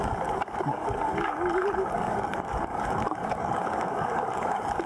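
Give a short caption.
Sound recorded underwater.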